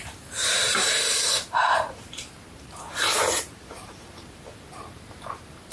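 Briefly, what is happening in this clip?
A person eating rice and curry by hand.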